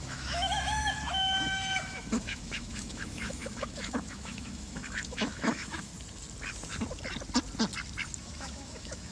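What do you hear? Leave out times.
A mixed flock of ducks and chickens feeding on scattered grain: many quick clicks and pecks of bills and beaks picking at the grain.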